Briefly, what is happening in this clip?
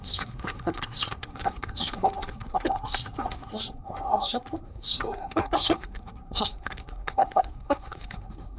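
Several hens clucking while they peck at scattered grain feed, their beaks tapping the ground in quick, irregular clicks.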